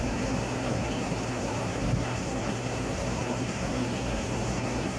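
Mazda CX-9 engine idling steadily with the air conditioning running while the system is slowly charged with refrigerant, a low even hum, with a single soft knock about two seconds in.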